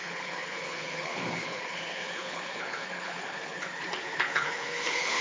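Steady background noise of an indoor go-kart track, with a go-kart's high motor whine growing louder near the end as a kart passes close by.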